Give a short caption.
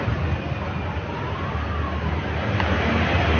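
Steady street traffic noise.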